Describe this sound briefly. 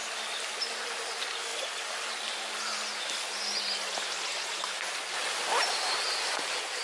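Steady rush of a small river's flowing water.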